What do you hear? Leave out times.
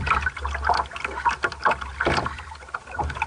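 Water splashing and lapping irregularly against the hull of a small single-handed sailing dinghy moving slowly under sail, over a steady low rumble.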